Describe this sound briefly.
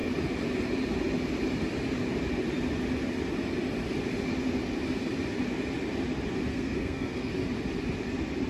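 A TER train of Corail coaches coming in on the nearby track.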